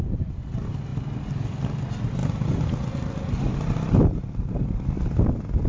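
Classic trials motorcycle's engine running as the bike works its way down a steep dirt section, with a brief louder burst about four seconds in.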